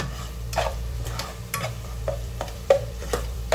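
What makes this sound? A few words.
stirring pot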